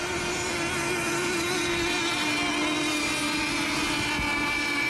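Radio-controlled racing boats running at speed, their motors making a steady whine whose pitch dips slightly about halfway through.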